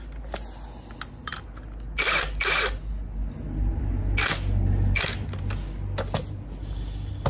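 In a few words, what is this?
metal parts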